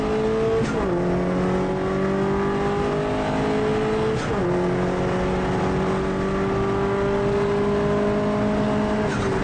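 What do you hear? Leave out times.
Opel Astra engine heard from inside the cabin, pulling hard from a standstill.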